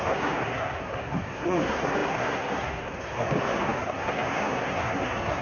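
Steady rush of wind on the microphone and small waves lapping in shallow seawater, with no engine running.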